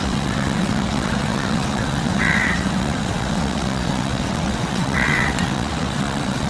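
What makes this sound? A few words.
crow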